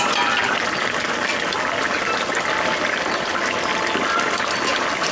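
Fish curry boiling hard in a large metal karahi: a steady bubbling with many small pops from the gravy.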